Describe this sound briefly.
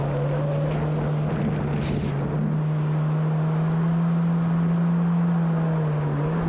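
Kawasaki SX-R 1500 stand-up jet ski's four-stroke four-cylinder engine running under way. Its pitch holds steady.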